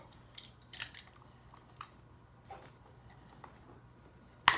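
Scissors cutting heat-shrink tubing to length: a few light clicks of handling, then one sharp snip near the end.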